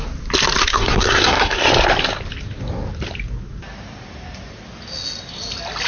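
Fish splashing and thrashing in a plastic bucket of water as a caught tilapia is dropped in, a burst of wet slaps lasting about a second and a half shortly after the start, then dying away.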